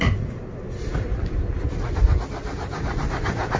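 A cloth rubbing back and forth over the leather of a motorcycle racing suit, wiping dirt off with leather cleaner. There are a few scattered scuffs at first, then quick, rapid rubbing strokes from about halfway on.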